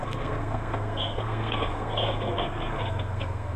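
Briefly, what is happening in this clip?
Bristol Venturi 500 motorcycle engine running steadily at low revs while riding a loose dirt trail, with tyre and chassis noise over the rough ground and occasional sharp knocks from bumps, a few of them standing out above the engine.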